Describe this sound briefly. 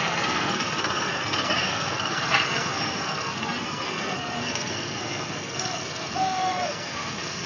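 Small gasoline engines of Tomorrowland Speedway ride cars running as they circle the track, a steady engine drone with people's voices mixed in.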